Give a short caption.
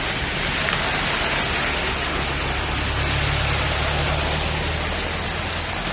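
Heavy rain pouring steadily onto a flooded road, with the hiss of car tyres through standing water.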